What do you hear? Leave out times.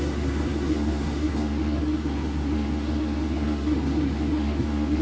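Ditch Witch JT24 directional drill's diesel engine running steadily under load as it drives the drill rod, with a few faint clicks.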